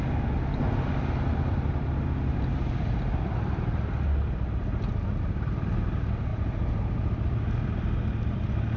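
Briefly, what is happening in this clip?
Yamaha XMAX 300 scooter's single-cylinder engine running steadily while riding, with wind and road noise over it.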